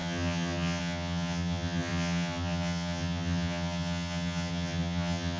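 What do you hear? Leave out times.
Ford 351 Windsor V8 with a big cam, Demon carburettor and Flowmaster mufflers, running at idle and being revved.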